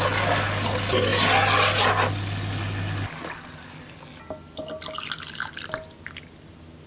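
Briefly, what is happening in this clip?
Vinegar, fish sauce and sugar marinade bubbling hard in a frying pan, a loud fizzing boil over a steady low hum.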